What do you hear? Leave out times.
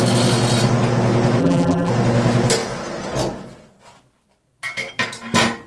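Wood lathe running with a steady motor hum while a turning tool roughs out a wet mulberry bowl blank, a continuous rushing cut broken by a few short pauses as the tool comes off the wood.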